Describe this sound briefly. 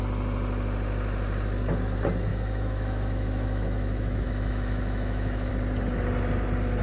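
Ford 555C backhoe loader's diesel engine running steadily while the backhoe boom and bucket are worked hydraulically, with the pitch of the drone shifting as the controls are moved.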